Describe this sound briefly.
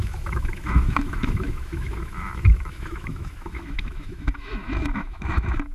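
Kayak paddling: the paddle blades dipping and splashing in the water.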